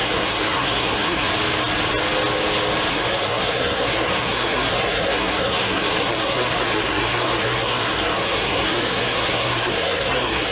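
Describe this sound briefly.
New Holland TN70 tractor's diesel engine running steadily under load while its drum mower spins, cutting hay: a loud, even drone with several held tones.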